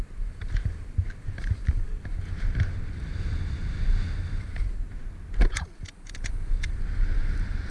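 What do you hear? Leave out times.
Skis scraping and chattering over packed snow on a bumpy run, with wind rumbling on the action camera's microphone and many sharp clicks and knocks.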